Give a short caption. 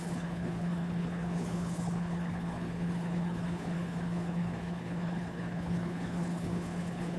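A Kawasaki light-rail streetcar standing at a tunnel portal, giving off a steady low electric hum.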